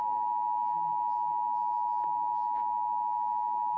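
Emergency Alert System attention signal: the steady two-tone alarm at 853 and 960 Hz, sounding before a National Weather Service severe thunderstorm warning is read, heard through a computer's speakers.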